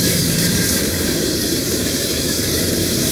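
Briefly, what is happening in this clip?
Empty CSX coal hopper cars of a freight train rolling past close by: a steady noise of steel wheels running on the rails.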